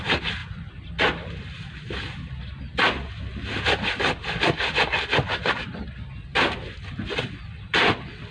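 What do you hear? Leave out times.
Steel shovel digging into dry, sandy soil: a few sharp chops as the blade bites in, with bursts of gritty scraping between them.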